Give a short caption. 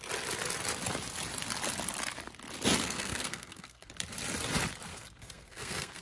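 Plastic shopping bags and cellophane candy packages crinkling and rustling as they are handled and packed, in irregular swells.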